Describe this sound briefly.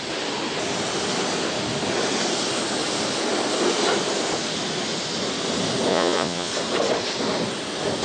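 Pressure washer jet spraying water against a tractor's front loader and steel bodywork: a steady rush of spray that swells and dips without a break.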